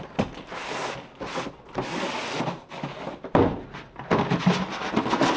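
A cardboard shipping box being opened and a large rolled-up paper wall calendar pulled out of it: cardboard and paper scraping and rustling, with a thump about three seconds in.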